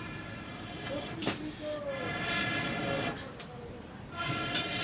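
Steam whistling from a cooking pot on a wood fire: a steady pitched hiss that swells, dies away briefly and comes back near the end. A sharp click about one and a half seconds in, and two knocks near the end.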